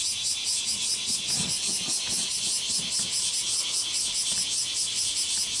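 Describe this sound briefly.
Cicadas singing in chorus.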